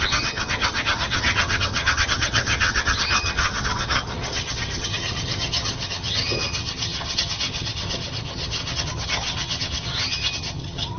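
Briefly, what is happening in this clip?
Electric toothbrush buzzing as it brushes teeth coated in charcoal toothpaste.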